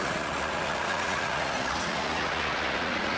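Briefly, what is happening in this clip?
Heavy articulated lorries driving past close by one after another, diesel engines pulling and tyres on the road.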